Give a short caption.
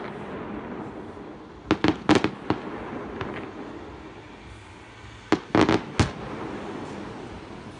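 Fireworks display.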